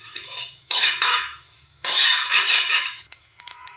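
Cumin seeds rattling and scraping in a pan on the stove as they begin to roast, in four strokes of about half a second to a second each. A light ringing clink comes near the end.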